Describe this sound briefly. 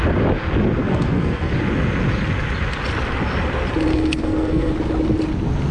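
Rumble of riding a Kaabo Mantis Pro SE electric scooter along a city street: steady road and tyre noise with air rushing past.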